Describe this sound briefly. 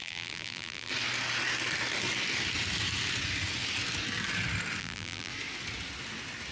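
HO scale Thomas & Friends Edward model locomotive running on sectional track.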